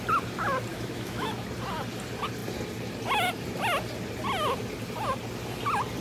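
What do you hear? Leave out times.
Chihuahua puppies whimpering in short, high squeaks that slide in pitch.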